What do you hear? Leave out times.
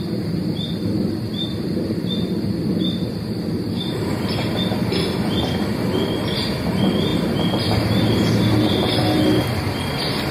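Autumn forest ambience: crickets keep up a steady high drone.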